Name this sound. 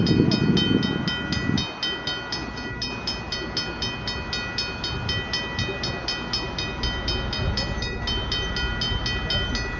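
crossing bell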